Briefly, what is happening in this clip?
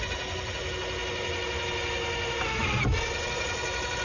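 Cordless drill boring a large hole through the metal van roof, its motor whining steadily under load.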